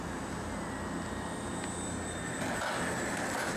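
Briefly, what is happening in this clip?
Brushless electric motor of a model Piper Cub whining steadily as the plane comes down and taxis on asphalt.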